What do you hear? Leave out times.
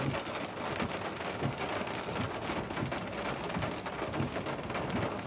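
Heavy rain falling steadily, with many close drop hits.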